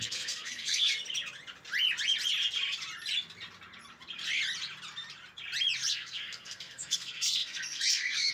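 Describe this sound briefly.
Cockatiels chirping and squawking constantly, many quick calls overlapping.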